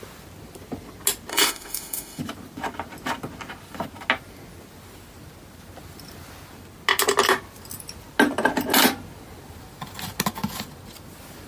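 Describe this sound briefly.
Handling clatter at a BSR record changer: sharp clicks and clinks of vinyl records and the changer's spindle and plastic parts as the LP is lifted off and a 7-inch single is set on the platter.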